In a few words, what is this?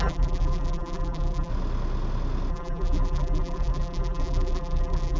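truck engine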